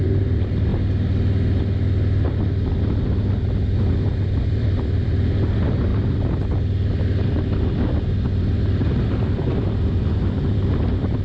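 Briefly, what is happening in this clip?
Harley-Davidson Road King's V-twin engine running steadily at highway cruising speed, with wind noise on the microphone.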